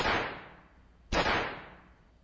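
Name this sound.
gunshot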